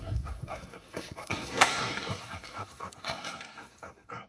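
Dog panting as it trots on a concrete floor, its steps clicking and fading out.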